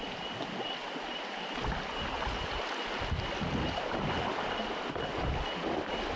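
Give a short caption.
Fast-flowing river water rushing past, a loud steady rush, with a steady high-pitched tone over it.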